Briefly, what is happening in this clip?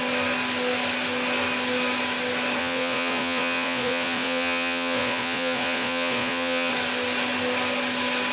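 A PA1070V3 Z300 CNC milling machine's spindle running at high speed with a steady whine during thread milling.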